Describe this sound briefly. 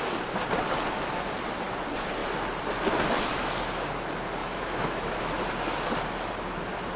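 Steady rush of wind on the microphone over choppy water, with a few brief knocks.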